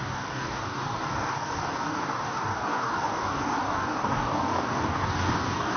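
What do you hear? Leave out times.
Road traffic noise.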